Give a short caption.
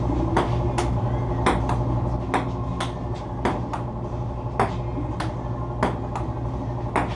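Table-tennis rally.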